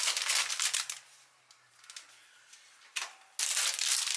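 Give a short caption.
Aluminium foil crinkling in two short bursts.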